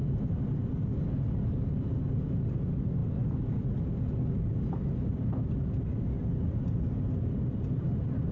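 Steady low rumble of cabin noise inside an Airbus A330-200 jet airliner, heard from an economy seat.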